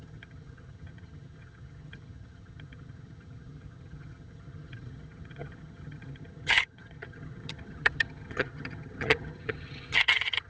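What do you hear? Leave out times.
Scattered clicks and knocks over a steady low hum.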